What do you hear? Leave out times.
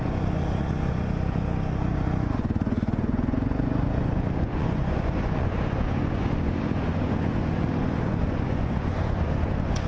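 Honda CRF four-stroke dirt bike engine running under way, its pitch rising and falling several times as the throttle is rolled on and off.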